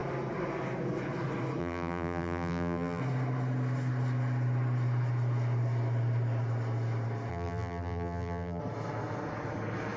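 ATR 72 twin-turboprop airliner passing low overhead while climbing out, its engines and propellers giving a steady low droning hum. The sound swells to its loudest about two thirds of the way through, then begins to ease as the aircraft moves away.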